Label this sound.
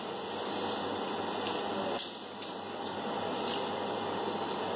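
room hum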